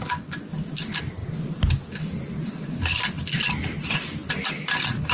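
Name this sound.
eye bolt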